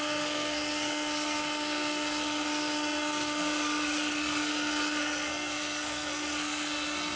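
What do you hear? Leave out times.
Vertical hydraulic clothes baler's electric motor and pump running with a steady hum.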